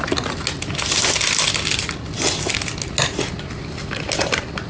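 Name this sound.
tableware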